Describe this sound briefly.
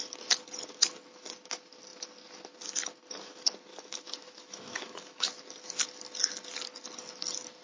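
Close-miked chewing and biting of fried cilok (tapioca balls), a run of small crunches and mouth clicks.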